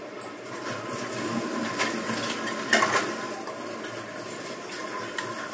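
Kitchen work sounds: dishes and utensils clinking and clattering, with the loudest clatters about one and a half and two and a half seconds in.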